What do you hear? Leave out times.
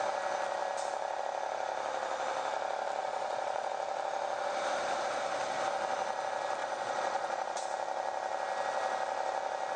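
Detroit Diesel Series 60 engine and Allison B500R transmission of an MCI D4500 coach heard from inside the moving bus.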